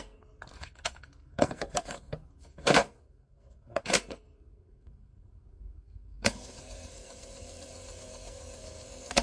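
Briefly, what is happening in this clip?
A cassette tape's plastic case clicked open and the cassette taken out and snapped into a cassette player, a run of sharp plastic clicks and clatters.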